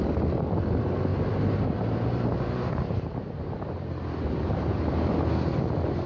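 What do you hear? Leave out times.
Wind rushing over the microphone on a moving motorcycle, over its engine running and passing road traffic.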